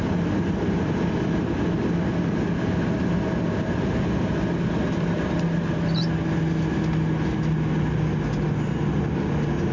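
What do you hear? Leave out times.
Cabin noise of a Boeing 737-800 taxiing: a steady hum over a rumble from its CFM56-7B engines near idle.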